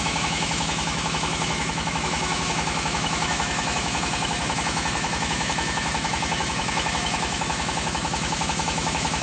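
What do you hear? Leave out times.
Engine-driven homemade bandsaw mill running while its blade saws through a teak log, with a fast, even beat.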